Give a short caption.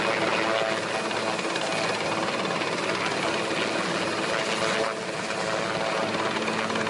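Sikorsky S-61A-4 Nuri helicopter hovering: steady rotor noise from its twin turboshaft engines, with a steady whine running through it.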